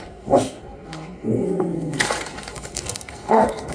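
Dog barking: a short bark about half a second in and a louder one near the end, with paper crinkling in between.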